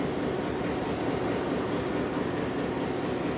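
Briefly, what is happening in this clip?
Train running past on the rails.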